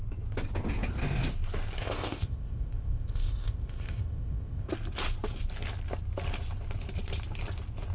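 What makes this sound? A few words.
parts organizer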